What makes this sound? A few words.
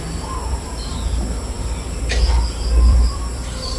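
rooster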